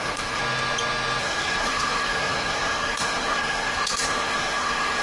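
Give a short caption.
A few sharp clicks of a car headlight projector unit's parts as it is handled and taken apart by hand, over a steady hum.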